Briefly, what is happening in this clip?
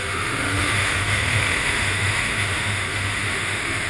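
Snowmobile engine running along a trail.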